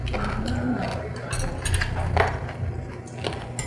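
Metal spoon and chopsticks clicking and clinking against bowls and plates during eating, several separate clinks, with a short murmured voice sound about half a second in.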